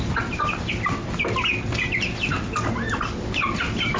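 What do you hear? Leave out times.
A flock of young chickens clucking and chirping while they feed on corn on the cob, many short high calls throughout.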